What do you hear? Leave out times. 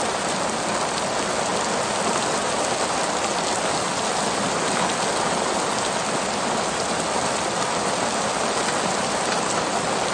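Heavy rain falling steadily on a paved parking lot, a dense, even rush of drops with no breaks or changes.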